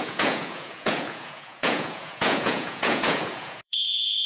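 Recorded rifle shots in quick succession, each with a short fading echo, from a rapid-fire rifle training app's background fire. About four seconds in they stop and a steady high whistle starts, the app's signal that the series time is up.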